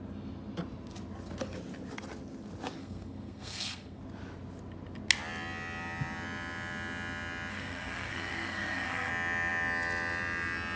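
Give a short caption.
Clicks, knocks and rustling as the latches of an aluminium carry case are opened and its contents and a paper card are handled.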